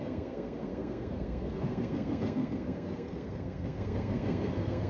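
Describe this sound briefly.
Freight train cars rolling past on steel wheels and rail: a steady, continuous rolling noise of a long mixed freight train of well cars, tank cars and autoracks.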